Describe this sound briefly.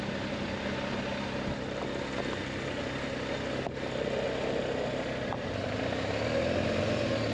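BMW R 1250 GS Adventure's boxer-twin engine running steadily as the motorcycle rides along at road speed, with a constant rush of wind and road noise.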